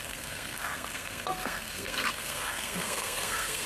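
A metal ladle mixing raw chicken pieces coated in a thick wet marinade in a large metal pot, making a wet scraping, squelching sound. About one and a half seconds in, the ladle strikes the pot once with a short ringing clang.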